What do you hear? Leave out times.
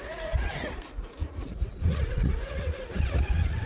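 Electric motor and gearbox of a 1/10-scale Traxxas TRX-4 RC crawler whining, the pitch rising and falling with the throttle, over irregular low knocks and rumble.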